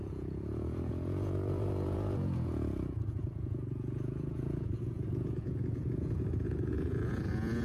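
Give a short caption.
Four-stroke single-cylinder dirt bike engine under way.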